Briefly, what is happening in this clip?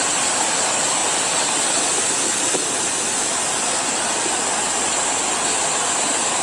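Swollen, muddy river in flood rushing across a road: a steady, even rush of water.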